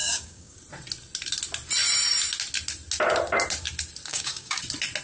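Mustard seeds spluttering in hot oil: a light sizzle with sharp, irregular pops and crackles that grow busier after about a second and a half as the seeds start to burst.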